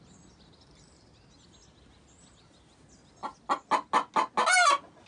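A hen clucking: quiet at first, then from about halfway a run of short clucks, with one louder, longer call that rises and falls in pitch just before the end.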